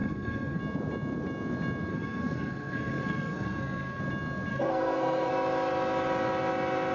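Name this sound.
train horn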